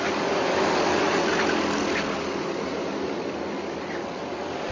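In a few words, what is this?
go-kart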